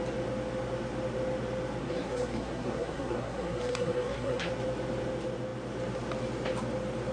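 A metal fork clinking and scraping against a ceramic bowl as noodles are tossed in oil, with a few light clinks and a louder clink near the end, over a steady hum.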